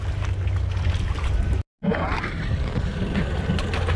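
Steady low rumble aboard a fishing boat at sea, with water noise. After a cut about two seconds in there is a splash in the water beside the hull and a few short knocks.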